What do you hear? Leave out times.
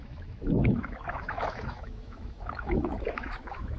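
Kayak paddling: paddle blades dipping and splashing in the river at an uneven rhythm, with drips between strokes.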